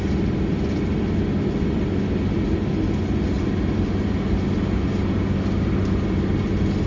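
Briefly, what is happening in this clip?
Scania OmniLink single-deck bus running, heard from inside the passenger saloon: a steady low engine hum with road and running noise and a few light rattles.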